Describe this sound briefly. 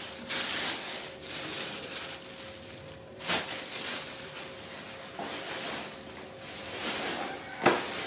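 Plastic bag full of fresh chilies rustling and crinkling as it is handled and lifted.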